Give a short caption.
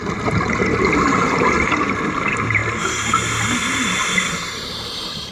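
Underwater bubble noise from scuba divers' regulator exhalations.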